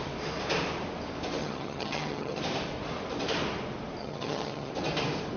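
Industrial plant machinery: a steady low rumble with about a dozen short, irregular clanks and scrapes.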